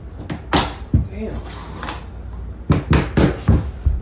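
Hammer knocks tapping a rigid vinyl floor plank into place: two or three sharp knocks about half a second to a second in, then a quick run of about five near the end.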